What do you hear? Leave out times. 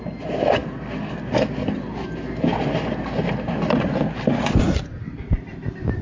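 Handling noise: scattered scrapes, rustles and short knocks of things being moved about on a desk.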